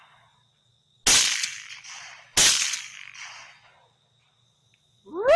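Two rifle shots about a second and a third apart, the first about a second in, each a sharp crack that rolls off in echo. Near the end comes a loud, drawn-out animal cry that rises, holds steady and falls.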